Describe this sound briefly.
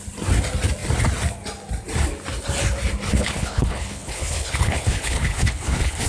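Duster wiping marker off a whiteboard: a long run of irregular rubbing strokes.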